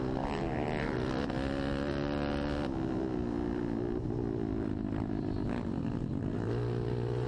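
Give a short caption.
Pit bike engine heard close up from the bike carrying the camera, revving hard with its pitch rising and falling over and over as the throttle opens and closes.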